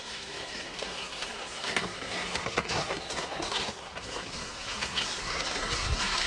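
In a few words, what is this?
sled runners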